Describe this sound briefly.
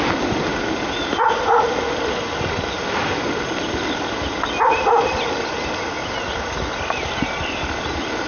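An animal barking over and over.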